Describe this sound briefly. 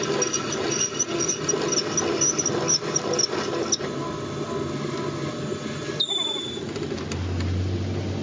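Metal lathe turning a steel truck axle flange while a large twist drill in the tailstock bores out its centre, the drill cutting with a continuous grating noise and steady machine tones.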